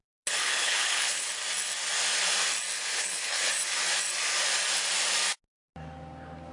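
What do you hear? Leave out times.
Shop power tools heard in short edited clips.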